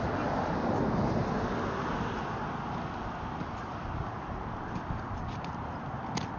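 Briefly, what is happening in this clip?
Footsteps crunching on loose gravel under steady wind noise.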